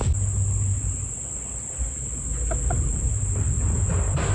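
Black Australorp hens giving two faint, short clucks about three seconds in, over a steady high-pitched insect buzz.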